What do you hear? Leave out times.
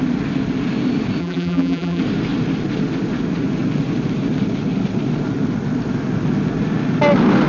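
Air cushion vehicle's engine and propeller.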